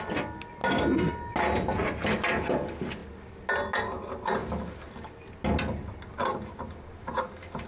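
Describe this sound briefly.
Scattered metallic clinks and knocks, some ringing briefly: steel crucible, tongs and molds handled during an aluminium casting pour.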